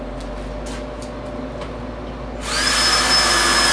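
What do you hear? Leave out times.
Cordless drill driving screws through a metal rake-edge trim into the roof deck.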